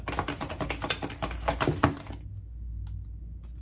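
A deck of tarot cards being shuffled by hand: a rapid run of card flicks for about two seconds, then a few faint ticks.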